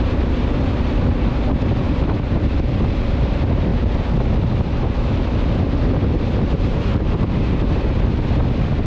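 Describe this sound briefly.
Steady rush of wind over the microphone of a motorcycle ridden at about 60 mph, with the bike's engine droning underneath at an even pitch.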